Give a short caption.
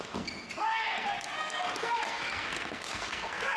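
Court shoes squeaking on a sports-hall floor as badminton players move, over and over, with sharp shuttlecock hits and voices in the hall.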